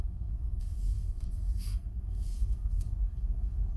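Low, steady rumble of a vehicle driving, heard from inside the cabin, with a few short hisses in the first three seconds.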